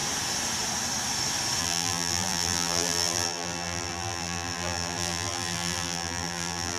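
Large sawmill band saw running and ripping a timber plank lengthwise: a steady high-pitched whine over continuous mechanical noise. The highest hiss drops away about halfway through.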